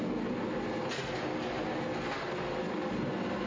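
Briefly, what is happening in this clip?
Beetleweight combat robot running its motors: a loud, steady whine that shifts a little in pitch.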